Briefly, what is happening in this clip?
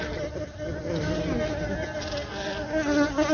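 Honeybees buzzing, several wavering wing hums overlapping and swelling and fading as bees move close.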